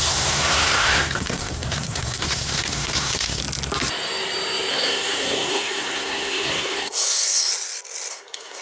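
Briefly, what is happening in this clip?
Tools scraping and rubbing at work on the car, with sharp clicks, over a steady low hum.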